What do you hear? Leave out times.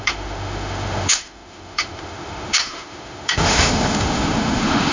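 A ferro spark rod is scraped against the edge of a steel shovel in about eight short, sharp strikes, failing to light the charge.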